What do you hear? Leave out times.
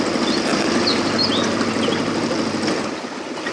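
Small outboard motor on a dinghy running at low speed.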